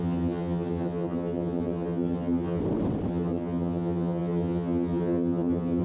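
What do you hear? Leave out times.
Wind buffeting the microphone on the deck of a moving cruise boat.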